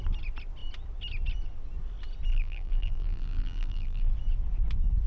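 Birds chirping in short, repeated calls over a loud, uneven low rumble, with a few sharp clicks.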